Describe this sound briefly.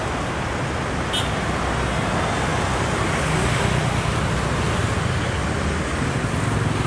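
Steady road traffic noise from motorbikes and other vehicles passing on a busy city street, with faint voices at times.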